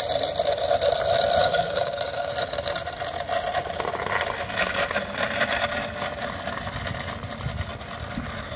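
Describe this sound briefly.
Small garden-railway locomotive running past with a faint mechanical whirr and light clicking, fading as it moves away.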